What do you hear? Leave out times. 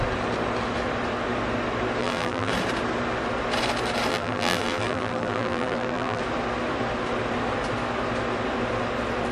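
A steady low hum with several faint held tones.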